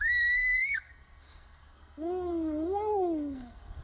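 A young child on a tire swing lets out a high-pitched squeal lasting about a second, then, about two seconds in, a lower, drawn-out wordless voice follows that rises and falls in pitch.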